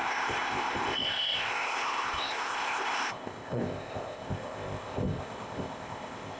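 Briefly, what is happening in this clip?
Heavy diesel trucks running, a steady traffic noise, with people talking in the background.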